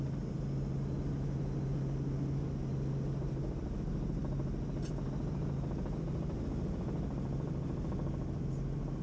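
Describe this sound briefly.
Helicopter in flight: a loud, steady drone of rotor and engine, with no change in pitch.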